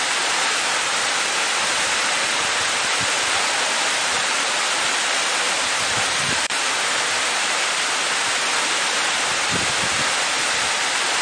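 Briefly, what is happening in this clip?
Waterfall running, a steady, unbroken rush of falling water.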